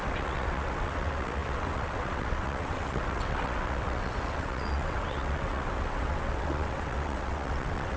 Hafen, Braunschweig, Deutschland - 2 Minuten Hafen/Kanal
Braunschweiger Hafen, Mittellandkanal, Projekt: TiG - Theater im Glashaus: "über Land und Mehr - Berichte von einer Expedition zu den Grenzen des Bekannten". TiG - Theater im Glashaus macht sich 2013 auf zu Expeditionen in die Stadt, um das Fremde im Bekannten und das Bekannte im Fremden zu entdecken. TiG, seit 2001 Theater der Lebenshilfe Braunschweig, ist eine Gruppe von Künstlerinnen und Künstlern mit unterschiedlichen Kompetenzen, die professionell erarbeitete Theaterstücke, Performances, Musik und Videofilme entwickelt.
Niedersachsen, Deutschland, 15 April, 16:00